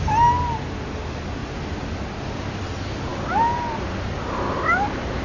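Cat meowing: three short, high meows, about half a second in, near three and a half seconds in and again about a second later, over a low steady background rumble.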